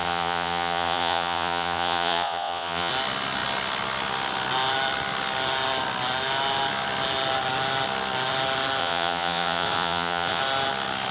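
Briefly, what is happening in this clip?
Two-stroke chainsaw running at full throttle while cutting through a mahogany log, its pitch dipping and recovering as the chain loads up in the wood.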